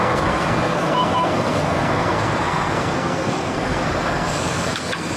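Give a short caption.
City bus in motion, heard from inside. Steady engine and road noise with occasional short clicks and rattles.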